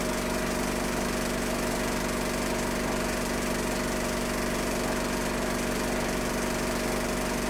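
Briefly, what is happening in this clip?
A steady mechanical hum and whir with several fixed pitches, unchanging in level or pitch throughout, even across a cut in the picture.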